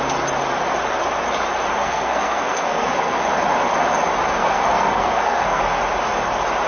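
Steady outdoor background hiss through a body camera's microphone, with a thin, constant high insect buzz such as crickets above it and a broad rush that swells slightly midway.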